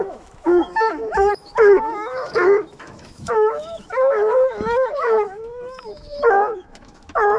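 Bear hounds baying in a rapid string of howls and yelps, more than one dog calling over one another.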